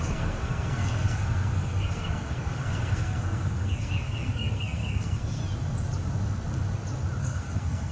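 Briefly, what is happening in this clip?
Rural outdoor ambience: scattered faint bird chirps.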